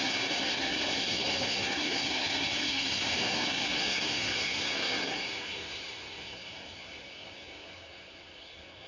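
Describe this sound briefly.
Express passenger train behind a class 151 electric locomotive passing over the crossing.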